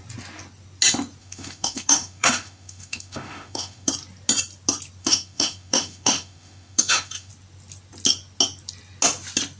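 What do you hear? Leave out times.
Metal fork clinking and scraping against a ceramic plate in quick, irregular taps while mixing chopped corned beef with a raw egg.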